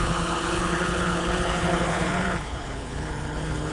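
Quadcopter camera drone's propellers buzzing as it hovers low, being brought in to land; the pitch drops slightly and the sound eases about two and a half seconds in as it comes down toward the pilot's hand.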